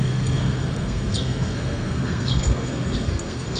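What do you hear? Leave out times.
Small birds chirping again and again: short, high, downward-sliding chirps, over a steady low hum of outdoor background noise.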